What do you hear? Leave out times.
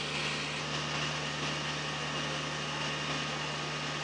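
Fire engine's engine running steadily, powering its water pump for the hoses laid from the rear pump panel.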